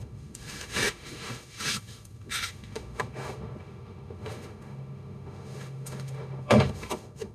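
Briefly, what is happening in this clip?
Plastic retaining clips of a Hyundai Solaris door trim panel popping loose as the panel is pried and pulled off the door: a series of sharp cracks and snaps.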